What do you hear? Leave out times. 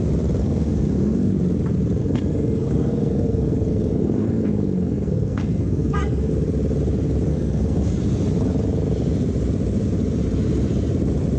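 Motorcycle engine running on the move under a steady rush of road and wind noise, its pitch rising and falling as the rider speeds up and eases off.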